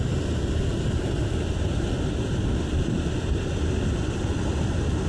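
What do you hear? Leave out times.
Water pouring steadily over a concrete canal spillway, running high after a storm: a constant, even rush of falling and churning water.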